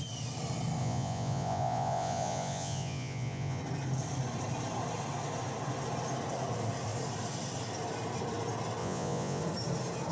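Roller-coaster ride film soundtrack played loud over motion-theatre speakers: a steady rumble and rattle of a coaster car running along its track.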